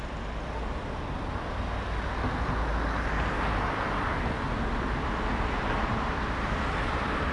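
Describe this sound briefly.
Car driving through town streets: steady low engine and road rumble.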